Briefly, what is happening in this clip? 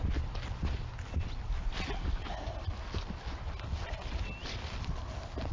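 Footsteps of a person and dogs walking a narrow path through wet long grass and bracken, heard as irregular soft steps, knocks and rustling, quiet overall.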